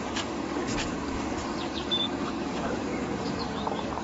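Small birds chirping and whistling in short, scattered calls over faint outdoor background noise.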